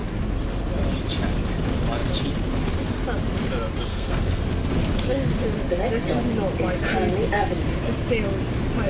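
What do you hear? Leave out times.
Interior of a moving bus.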